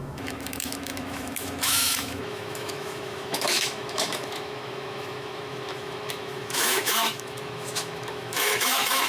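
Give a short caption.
Cordless drill spinning a countersink bit into the pre-drilled hole of a small walnut block held in a bench vise, in several short bursts.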